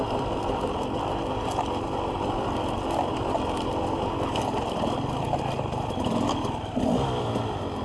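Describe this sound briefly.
Dirt bike engine heard from on the bike, running steadily and revving up and down with the throttle on a trail ride.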